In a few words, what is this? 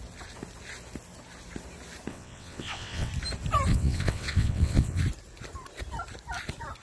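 chicken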